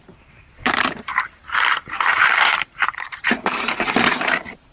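Several rough scraping and crackling handling noises, each lasting under a second, from about a second in until near the end.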